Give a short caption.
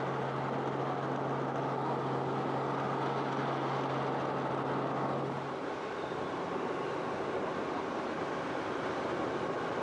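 Steady noise of a helicopter in flight, heard from inside the cabin.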